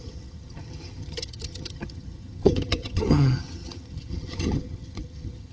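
Gloved hands handling soil and black ABS sewer pipe in a trench: scraping and rustling with scattered clicks. About two and a half seconds in there is a sharp knock, followed by a short falling tone.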